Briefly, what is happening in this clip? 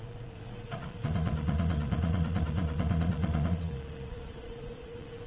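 Steady electrical hum from the CNC mill.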